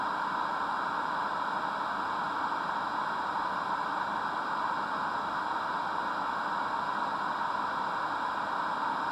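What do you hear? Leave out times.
Steady, unchanging static hiss, narrow and mid-pitched, with a faint steady tone at its centre.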